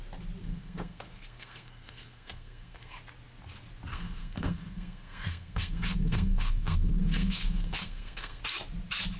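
Hands handling wrapped trading-card packs and a foam box insert on a table mat: soft rubbing and shuffling, growing louder about halfway through into a run of quick crinkles and clicks.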